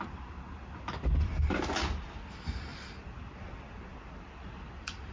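Two heavy thumps about a second in, quickly followed by a short rattling clatter, then a couple of light clicks near the end, over a steady low hum.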